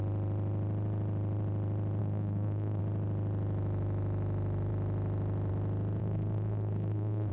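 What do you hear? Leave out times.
Subaru Impreza STI's turbocharged flat-four boxer engine idling through an A.R.T. titanium cat-back exhaust, heard right at the tailpipes: a loud, steady low drone with no revving.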